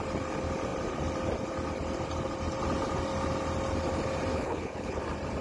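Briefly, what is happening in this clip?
Small off-road vehicle engine running steadily under way, a constant drone with a held tone, with wind buffeting the microphone.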